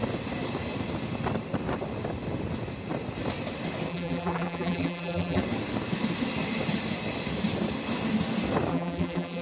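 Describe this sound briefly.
Passenger train coach running along the track, heard from its open doorway: a steady rumble of wheels on rail with scattered clicks from rail joints.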